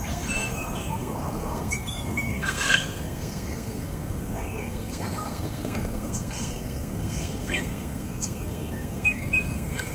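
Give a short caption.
Wild birds chirping and calling in bushland.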